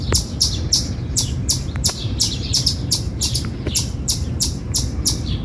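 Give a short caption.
A chipmunk's chip alarm call.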